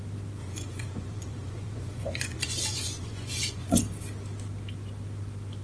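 Small metal hand tools handled on the bench: a few light clicks, then a cluster of metallic clicks and scraping, with the sharpest click about three and a half seconds in.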